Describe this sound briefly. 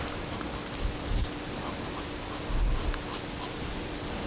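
Graphite pencil scratching faintly on drawing paper in short shading strokes, with a few soft low thumps.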